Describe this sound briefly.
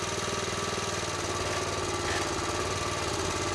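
Engine of a small Kranman 1750 4WD forest machine running steadily while its hydraulic crane moves the harvester head.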